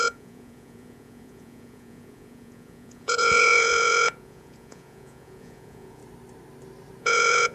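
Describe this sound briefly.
Ringback tone of an outgoing phone call, played through the phone's speakerphone.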